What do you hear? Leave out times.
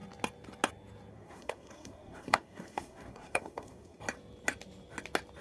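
A metal spoon stirring thick slime in a glass baking dish: frequent irregular clinks and taps of metal on glass, over a soft wet stirring noise.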